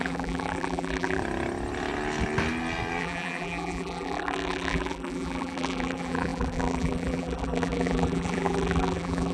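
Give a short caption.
Engine and propeller of a radio-controlled model Yak aerobatic plane in flight. The note rises and falls in pitch in long sweeps as it manoeuvres overhead.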